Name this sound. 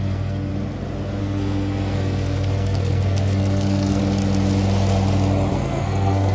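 lawn mower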